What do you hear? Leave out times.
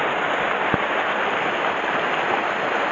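Mountain stream running steadily over rocks and small cascades, a constant rush of water.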